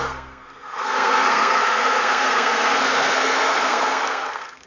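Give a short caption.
Ocean drum tilted back and forth, its beads rolling across the drumhead in a steady rushing hiss that imitates waves on a shore. It comes in two swells.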